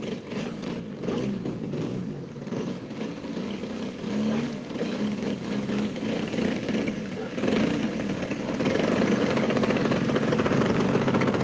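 Engine and propeller of a radio-controlled aerobatic plane running while it taxis on grass. It gets louder about two-thirds of the way through as the plane comes close.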